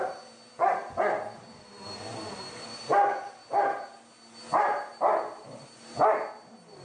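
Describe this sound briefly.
Rottweiler barking excitedly at an upright vacuum cleaner.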